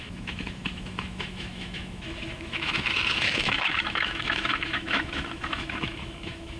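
Deer startled and bolting through dry leaf litter: a quick run of crunching, rustling hoof falls that starts about two and a half seconds in, is loudest a second later, then trails off.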